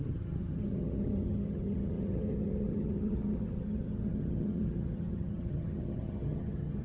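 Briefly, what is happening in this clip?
Straight-piped Subaru WRX turbocharged flat-four exhaust, heard from inside the cabin, holding a steady note while cruising.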